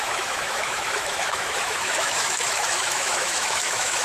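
Shallow stream running over stones and shoals, a steady trickling and rippling of water.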